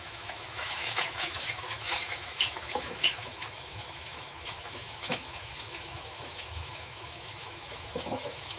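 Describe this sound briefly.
Oil sizzling as flattened-rice and potato patties shallow-fry in a non-stick pan.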